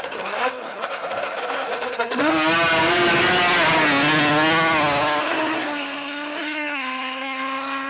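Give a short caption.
High-revving drag-racing engine.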